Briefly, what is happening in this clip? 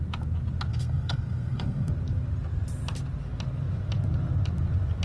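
Small screws being driven by hand into a truck's plastic side-mirror turn-signal housing: a run of small, irregular clicks and taps of the screwdriver and plastic, over a steady low hum.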